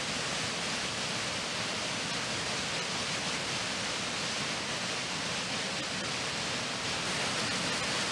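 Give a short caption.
A flood-swollen mountain stream rushing over rocks: a loud, steady wash of white water.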